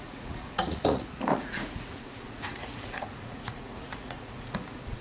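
Guitar strings and Floyd Rose floating-bridge hardware being handled by hand: light metallic clicks and clinks as the strings are seated in the bridge saddles, with three louder knocks between a half and one and a half seconds in.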